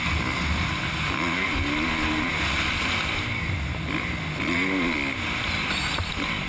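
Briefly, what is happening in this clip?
Kawasaki KX450F dirt bike's single-cylinder four-stroke engine revving hard and easing off again and again as it is ridden at speed, the pitch climbing through each gear and dropping back when the throttle closes.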